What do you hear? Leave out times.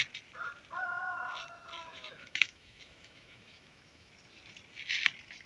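Dry basil seed heads crackling and rustling as they are stripped from the stalk and crumbled between the fingers, in several short bursts.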